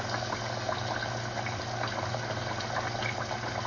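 Garnet-yam fries bubbling gently in a saucepan of canola oil during a low-temperature blanch at about 220 degrees: a faint, steady sizzle, with a low steady hum underneath.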